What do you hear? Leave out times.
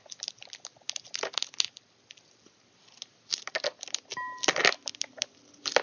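A pink plastic icing bag being squeezed to pipe crushed Orbeez gel beads into a clear plastic cupcake mold.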